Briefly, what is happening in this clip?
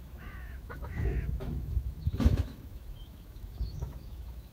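Domestic chickens calling.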